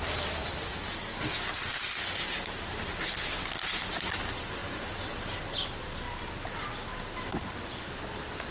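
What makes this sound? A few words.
paper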